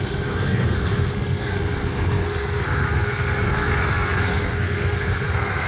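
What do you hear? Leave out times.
Boeing 737 airliner's jet engines during landing rollout: a steady loud rumble with hiss.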